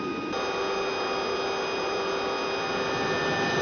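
CH-47 Chinook helicopter's turbine engines running: a steady whine of several high tones over a hiss, with no rotor beat. The sound shifts about half a second in and again near the end.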